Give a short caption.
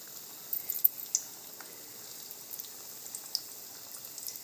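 Stuffed wheat-dough rounds (aate ki ghati) deep-frying in hot oil in a kadai: a steady sizzle with scattered small pops and crackles.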